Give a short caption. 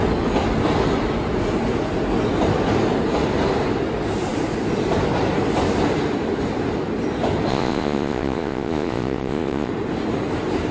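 R46 subway train rolling along the station platform.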